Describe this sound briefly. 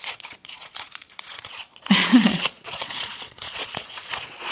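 Crumpled paper sticky note being unfolded and smoothed flat by hand, crackling throughout.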